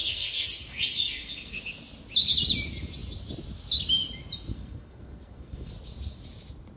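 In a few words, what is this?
birds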